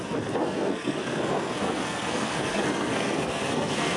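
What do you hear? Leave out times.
Rubbish truck working.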